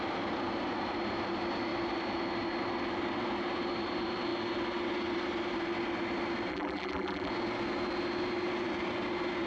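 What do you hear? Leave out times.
Boeing 747-400F freighter's four jet engines running at a steady setting, a loud even rush with a steady low hum and a thin high whine that hold unchanged throughout.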